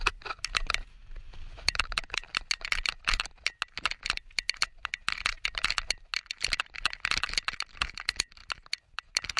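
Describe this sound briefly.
Mountain bike clattering down a rough, rutted trail: a dense, continuous rattle of small knocks and clicks as the bike jolts over the ground.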